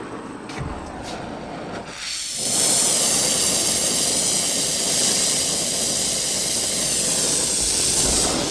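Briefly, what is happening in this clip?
Gas torch flame hissing as it heats a metal part for brazing. A softer hiss with a few light clicks.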